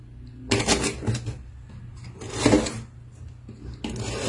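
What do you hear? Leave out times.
A utility knife slitting packing tape on a cardboard box, with the cardboard and its plastic wrapping scraping and rustling, in several short bursts.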